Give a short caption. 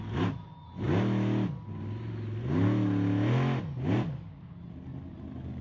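Monster truck engine revving hard in repeated short throttle bursts.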